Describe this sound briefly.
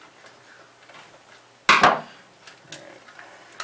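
Small clicks and scrapes of hands working at the plastic housing of a Sony Mega Watchman portable TV while the antenna mast is taken off.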